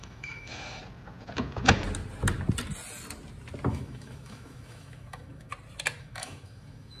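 Hotel room door latch clicking and the door pushed open, with a few sharp knocks in the first half, then several small clicks from the wall light switches near the end.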